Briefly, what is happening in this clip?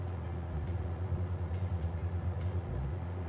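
Steady low hum of a laminar-flow clean bench's blower, with a few faint light clicks from a small screwdriver turning the top screw on a laptop hard drive's spindle.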